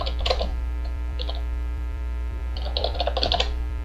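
Computer keyboard typing, faint: a quick run of keystrokes at the start, a couple around one and a half seconds in, and another run about three seconds in.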